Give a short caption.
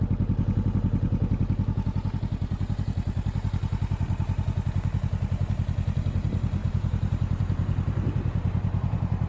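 Honda CBR400R's parallel-twin engine through a BMS-R aftermarket silencer.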